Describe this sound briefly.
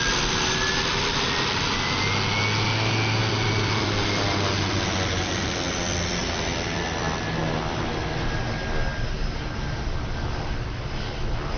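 Lancair Evolution's Pratt & Whitney PT6A turboprop taxiing: a steady high turbine whine over the propeller's drone.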